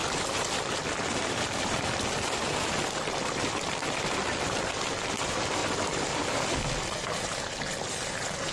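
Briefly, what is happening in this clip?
Thick ground-beef and potato stew in tomato sauce bubbling in a frying pan as it cooks.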